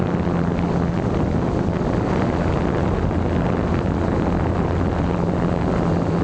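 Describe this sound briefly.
Multirotor drone's electric motors and propellers humming steadily, close to the camera.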